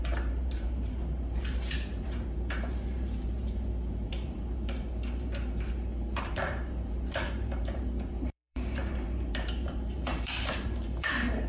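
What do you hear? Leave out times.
Ice cubes being pushed out of a plastic ice cube tray: scattered small clicks and cracks.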